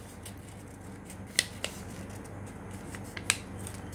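A sheet of A4 paper crackling as it is folded and creased by hand, with about four sharp crisp snaps of the paper over a faint steady hum.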